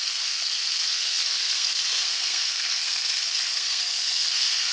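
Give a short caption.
Meat frying in hot oil in a nonstick frying pan: a steady sizzle.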